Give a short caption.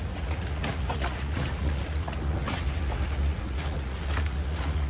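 A boat's engine running with a steady low rumble, with wind on the microphone and short sharp sounds now and then.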